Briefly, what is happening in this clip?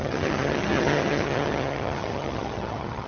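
Ocean surf: waves breaking and washing in.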